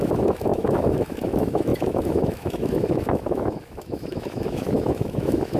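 Wind buffeting the microphone of a camera on a moving bicycle, a loud fluttering rush mixed with the bike's rolling noise on a concrete trail; it eases briefly about halfway through.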